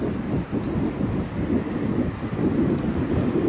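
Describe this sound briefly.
Wind buffeting the microphone of a camera riding on a moving bicycle, a steady fluttering low rumble mixed with tyre noise on the asphalt cycle path.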